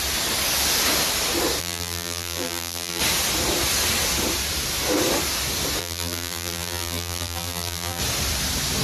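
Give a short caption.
A microfibre wheel brush rubbing on an alloy rim.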